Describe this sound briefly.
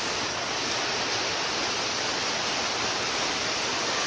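A steady, even hiss, like rushing water or rain, with no distinct events.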